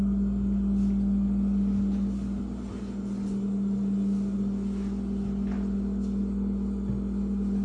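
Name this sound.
hum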